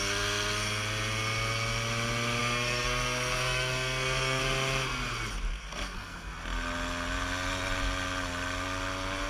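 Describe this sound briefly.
Go-kart engine at full throttle, its pitch slowly rising as the kart gathers speed down the straights.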